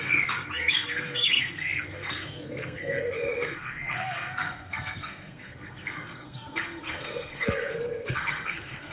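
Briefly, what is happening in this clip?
Many songbirds twittering and chirping, with dense, overlapping high calls throughout.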